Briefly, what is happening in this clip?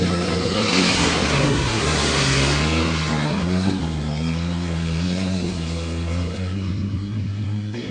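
Off-road 4x4 engine revving hard as the vehicle drives through mud and puddles, the engine pitch rising and falling with the throttle.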